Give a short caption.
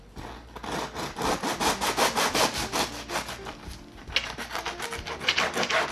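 Bread knife sawing through the crisp crust of a round whole wheat loaf.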